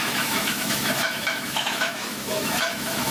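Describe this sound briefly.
Greens sizzling in sauté pans on a restaurant range, with frequent short metallic clicks and clinks of the pans and utensils being worked.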